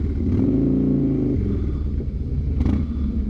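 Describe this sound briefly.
2007 Harley-Davidson Night Train's Twin Cam 96 V-twin running as the bike pulls away and rides at low speed. The revs rise and fall several times as it goes up through the gears.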